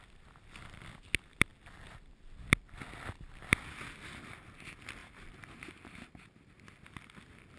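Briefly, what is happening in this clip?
Skis swishing and scraping through snow in irregular turns.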